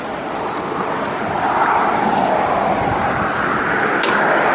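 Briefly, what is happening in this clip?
A Hyundai car approaching and passing close, its tyre and engine noise growing steadily louder.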